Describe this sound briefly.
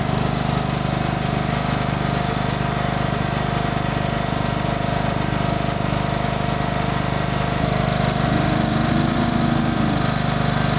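Small garden tractor's engine running steadily under load as it drives over a muddy bank.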